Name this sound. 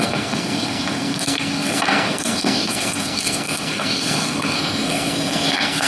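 computer keyboard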